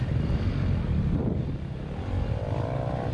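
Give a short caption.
Off-road vehicle engines running.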